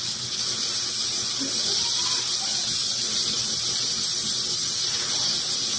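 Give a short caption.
High-voltage electric arc from a flyback transformer charged through a microwave-oven capacitor, jumping between two bare wire tips.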